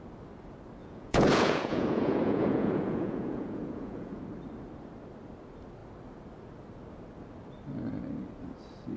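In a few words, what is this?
rifle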